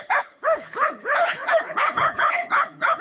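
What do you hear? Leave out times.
Dogs barking and yipping almost without pause, short high calls following one another rapidly, with some whining among them.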